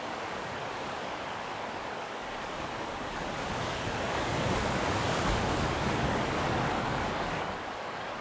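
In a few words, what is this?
wind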